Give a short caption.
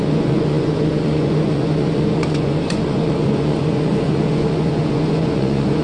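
Steady mechanical hum in the room.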